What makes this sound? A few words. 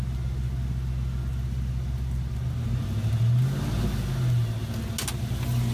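car engine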